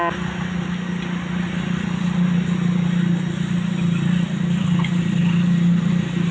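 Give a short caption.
Cattle mooing.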